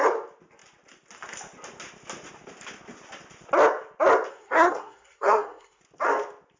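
A dog barking: a single bark near the start, then a run of six barks from about three and a half seconds in, each one short and loud.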